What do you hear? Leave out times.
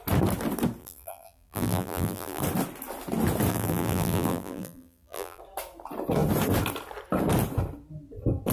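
Paper or plastic wrapping being handled, rustling and crinkling in irregular bursts with a few knocks.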